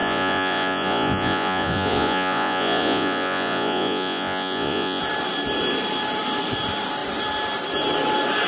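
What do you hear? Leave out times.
Proscenic cordless stick vacuum running with a steady high motor whine, its motorised brush head pushed back and forth over a shag rug and onto a laminate floor.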